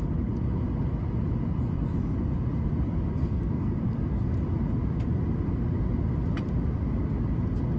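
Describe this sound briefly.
Steady cabin noise of a Boeing 737-800, its CFM56 engines and the airflow making a deep, even rumble with a few faint steady tones above it.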